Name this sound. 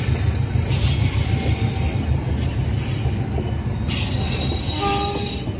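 train wheels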